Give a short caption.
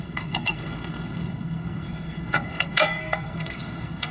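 Scattered metal clicks and clinks from handling an opened Fire-Lite BG-6 pull station's steel housing and its spring-loaded latch mechanism.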